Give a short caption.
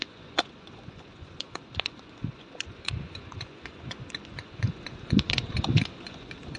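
Scattered light knocks, clicks and rustles of a person handling a dome tent, working at its corner and guy line on grass.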